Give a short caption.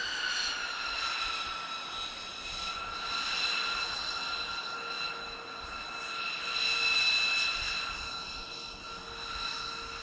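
B-2 Spirit's General Electric F118 turbofans whining as the bomber taxis, several steady whine tones over a rushing jet noise.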